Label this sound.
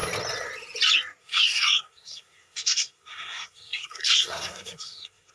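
budgie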